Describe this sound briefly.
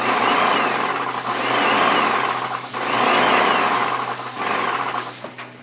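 Graco Magnum X5 airless paint sprayer spraying.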